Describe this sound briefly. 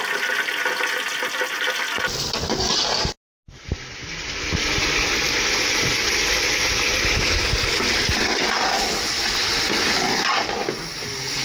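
Mutton liver pieces and tomatoes sizzling in a metal pot while a metal spoon stirs them, scraping and knocking against the pot many times.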